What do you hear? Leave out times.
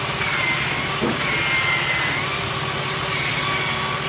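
Handheld electric rotary buffer running with a steady high whine as its cloth buffing wheel polishes an aluminum truck grill.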